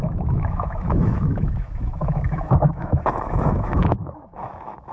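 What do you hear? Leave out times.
Muffled underwater water noise: water rushing and gurgling around a submerged camera as the diver swims, rising and falling, with a few small clicks and two brief lulls.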